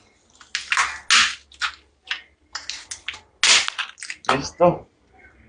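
Brittle plastic pot cracking and snapping as it is pulled and broken away from a bonsai's root ball: a run of irregular sharp cracks, the loudest about a second and a half and three and a half seconds in.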